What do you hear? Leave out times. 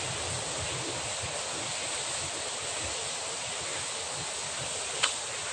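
Steady hiss of falling rain.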